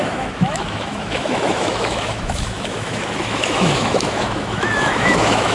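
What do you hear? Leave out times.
Small waves lapping against a rocky lakeshore, with wind noise on the microphone and a low steady hum underneath.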